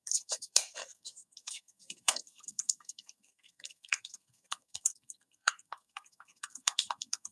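A plastic card scraped across a paper journal page, spreading paint in quick, irregular strokes with scratchy clicks.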